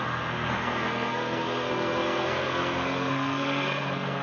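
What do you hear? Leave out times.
Porsche 996 Cup car's flat-six engine heard from inside the cockpit at racing speed. Its pitch climbs and drops again several times as it accelerates through the gears and lifts for corners.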